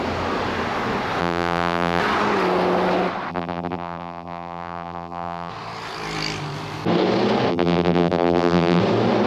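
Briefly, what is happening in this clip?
Sports car engines revving hard as they pass by, one after another, the revs climbing and dropping back several times. The loudness jumps suddenly between passes where short clips are cut together.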